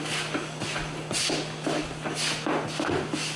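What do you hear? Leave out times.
Metal spoon stirring pancake batter in a bowl, clinking and scraping against the sides in quick, irregular taps.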